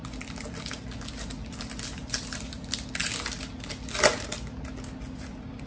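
Foil wrapper of a Donruss Optic basketball card pack crinkling and tearing as it is opened by hand: scattered light rustles and crackles, with one sharp, louder crackle about four seconds in.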